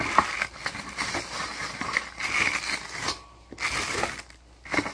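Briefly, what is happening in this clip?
Plastic packaging bags crinkling and rustling as bagged parts are handled, with irregular crackles and light knocks.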